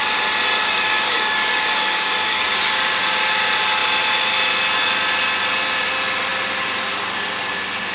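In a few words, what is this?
ride-on mower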